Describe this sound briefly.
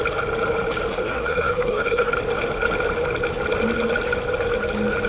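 Aqueous ammonia poured steadily from a plastic bottle into a tall glass cylinder, the liquid splashing with a steady hollow tone from the cylinder.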